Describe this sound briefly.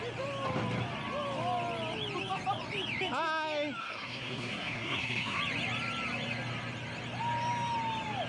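Busy amusement-park din around a turning children's airplane ride: a steady low hum that drops out now and then, children's voices rising and falling, and a fast high warbling throughout.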